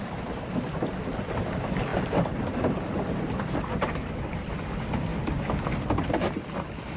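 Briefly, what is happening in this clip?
A boat's engine running steadily, with wind on the microphone.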